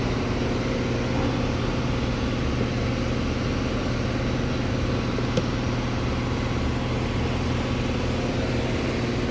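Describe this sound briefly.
Steady mechanical hum of a running machine, like an engine.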